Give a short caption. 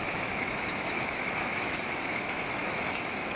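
Heavy rain falling steadily on a wooden deck, plastic buckets and plant pots: a loud, even hiss.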